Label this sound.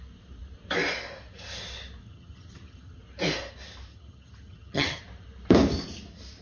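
breathing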